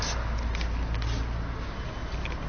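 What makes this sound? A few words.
traffic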